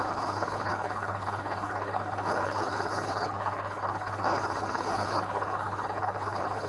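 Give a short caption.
Vertical milling machine running steadily with a long-series end mill cutting a nylon workpiece turned on a spin indexer.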